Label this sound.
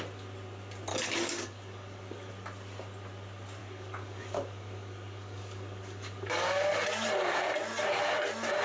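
immersion blender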